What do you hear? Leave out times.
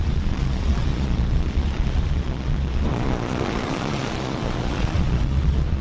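Heavy ocean surf breaking and washing over rocks, a steady roar of water, with wind buffeting the microphone as a deep rumble.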